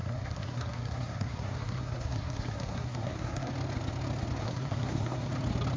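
1944 Farmall A tractor's four-cylinder engine running steadily as the tractor is driven, growing gradually louder as it comes closer.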